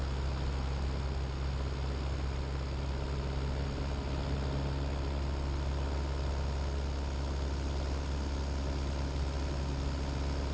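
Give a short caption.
Cessna 152's four-cylinder Lycoming engine and propeller droning steadily in flight, with wind rushing over the microphone.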